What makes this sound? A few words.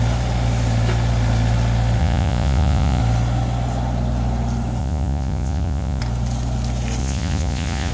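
excavator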